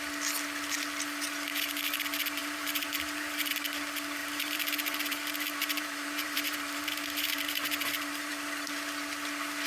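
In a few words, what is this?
twisty puzzle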